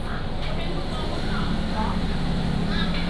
南寮村, Lüdao Township - In the restaurant
In the restaurant